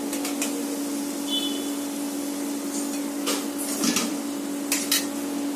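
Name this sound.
slotted spoon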